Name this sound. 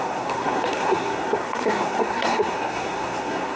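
tennis ball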